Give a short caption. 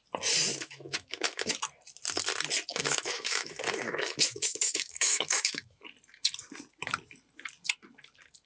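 Close-miked eating of a sauce-coated seafood boil: wet chewing, slurping and sucking on crab meat and shells, with crunches from crab shell. It comes in spells with short pauses in between.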